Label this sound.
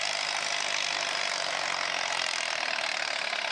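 tractor engine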